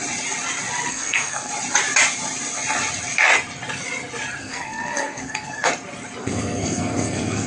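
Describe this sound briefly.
A spatula stirring in a nonstick frying pan: a few sharp scrapes and clicks of the utensil against the pan over a faint steady hiss.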